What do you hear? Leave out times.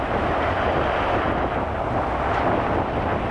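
Steady road noise of a car being driven: tyre roar, engine and wind blended into one continuous rush, swelling briefly a few times.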